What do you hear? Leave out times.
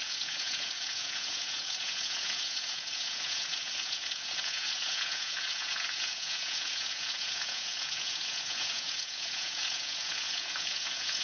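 Breaded pork cutlets (tonkatsu) deep-frying in a pot of hot oil: a steady crackling sizzle of bubbling oil.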